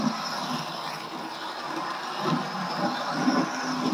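Fleischmann N gauge model steam locomotive running round a small oval of track with two wagons: a steady whir from its small electric motor and the sound of the wheels running on the metal rails.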